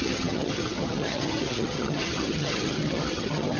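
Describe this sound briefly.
Washed rice with diced vegetables sautéing in hot oil in a metal pot on high heat: a steady sizzle.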